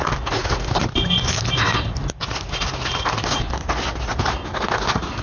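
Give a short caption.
Scissors snipping through packing tape on a cardboard box, with the cardboard flaps scraping and rustling as they are pulled open.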